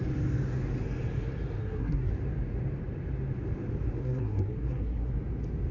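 Steady low rumble of a car driving on a highway, heard from inside the cabin: engine and tyre noise on the road surface.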